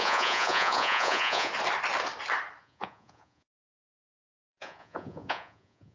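Audience applauding, dying away about two and a half seconds in, followed by a few scattered claps.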